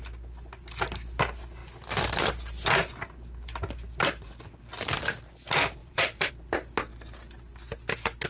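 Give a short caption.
Tarot cards being handled and pulled from the deck.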